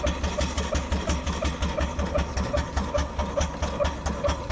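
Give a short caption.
Miniature steam traction engine moving off under steam, its exhaust beating in a quick, even rhythm.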